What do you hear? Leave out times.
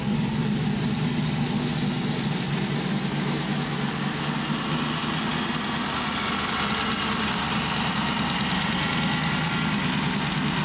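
Supercharged V8 engine swapped into a Tesla Model S, idling steadily.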